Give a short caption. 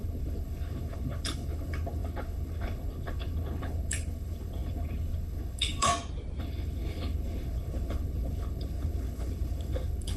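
Close-miked chewing of king crab meat, with soft wet mouth clicks and smacks.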